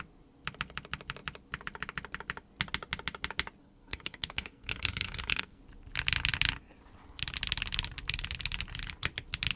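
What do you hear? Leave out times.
Fast typing on a custom mechanical keyboard with lubed Glorious Panda tactile switches, GMK keycaps, and a brass plate.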